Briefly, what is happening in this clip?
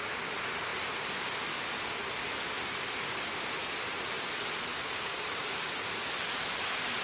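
Heavy rain falling steadily: a continuous, even rush of water noise.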